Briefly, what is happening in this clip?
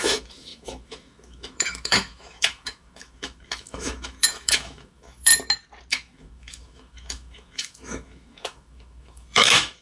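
Eating sounds: scattered clicks of metal chopsticks against a ramen cup and dishes, with chewing between.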